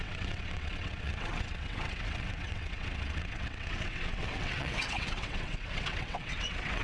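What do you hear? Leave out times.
Old Land Rover Series engine running, heard from inside the cab, as the truck drives over rough ground. The body and loose fittings rattle and clunk throughout.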